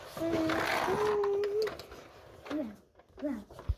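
A child's voice making a drawn-out, hissy play noise at a held pitch that steps up partway through, then two short falling vocal sounds.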